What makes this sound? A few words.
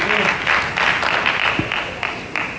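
applause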